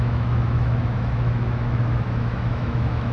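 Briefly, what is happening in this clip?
Vintage electric streetcar rolling slowly along its track.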